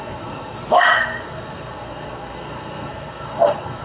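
A dog barking twice at a tennis ball floating out of reach in a pool: one loud bark about a second in, and a fainter one near the end.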